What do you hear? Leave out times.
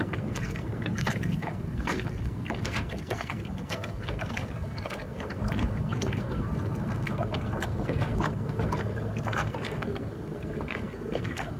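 Small waves lapping and slapping irregularly against the hull of a boat sitting on calm water. A low, steady hum runs underneath.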